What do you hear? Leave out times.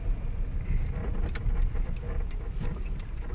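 Car cabin noise while driving slowly: a steady low engine and road rumble, with scattered light clicks and rattles from inside the car.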